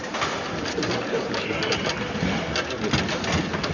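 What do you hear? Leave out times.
Foosball being played: the ball and the rods' men knocking and clattering in quick irregular clicks.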